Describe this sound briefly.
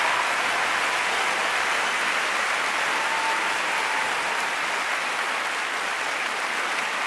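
Large concert-hall audience applauding as an orchestral and choral piece ends.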